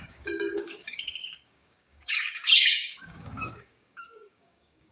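Budgerigars flapping their wings as several take off from a perch together, with short chirps and chatter. A loud harsh call about two and a half seconds in, then another brief flutter of wings.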